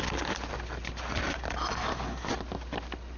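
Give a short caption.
Two Beyblade spinning tops whirring and clicking as they spin and knock together on a wooden table, mixed with knocks and rubbing from a handheld webcam being moved.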